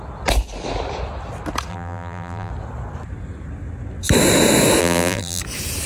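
A firecracker goes off with one sharp bang under half a second in. Later a sharp click is followed by about a second of loud hissing as the next firecracker's fuse is lit with a lighter, then a fainter fizzing.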